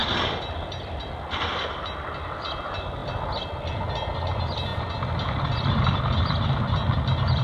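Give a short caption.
A distant train approaching on the line, a steady low rumble growing louder.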